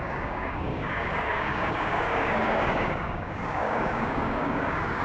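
Road traffic passing: a swelling rush of tyre and engine noise that peaks about halfway through, dips briefly and rises again before easing off.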